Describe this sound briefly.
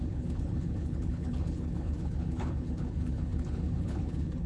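A fishing boat's diesel engine running steadily with a low hum, under scattered irregular knocks and slaps of skipjack tuna being flung aboard and landing on the deck.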